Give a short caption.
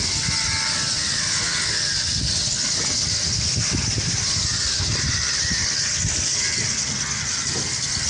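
A huge flock of starlings (mynas) in flight, a dense chatter of countless short overlapping chirps and calls, with an irregular low rumble underneath.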